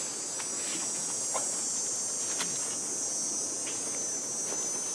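Steady high-pitched chorus of insects in grassland, with a few faint short ticks and rustles.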